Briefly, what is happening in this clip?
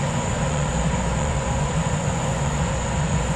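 ABB N5 electric light-rail car drawing slowly closer: a steady low hum with faint steady whining tones above it, over an even running noise.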